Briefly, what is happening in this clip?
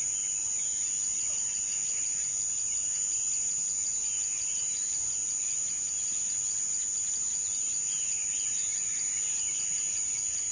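Steady, high-pitched insect chorus that holds unbroken throughout, with faint scattered bird calls beneath it.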